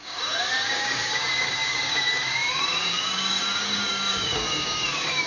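Cordless drill running steadily, drilling a pilot hole into the timber so the screw won't split the wood. Its motor whine rises in pitch about halfway through and starts to fall near the end.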